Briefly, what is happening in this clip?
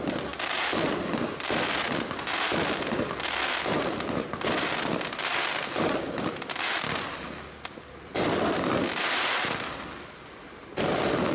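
A 1-inch, 144-shot consumer fireworks cake firing a rapid string of shots with quick bursts in the air.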